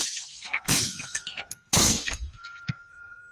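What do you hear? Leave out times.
A volley of rifle shots fired at a running herd of wild hogs.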